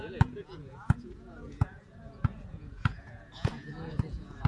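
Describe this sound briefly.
A volleyball being hit and bounced on a dirt court.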